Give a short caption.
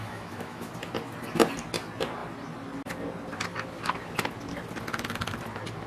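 Hand screwdriver turning small screws in a plastic push-button hoist control box, and the plastic lid being fitted: light, irregular clicks and ticks.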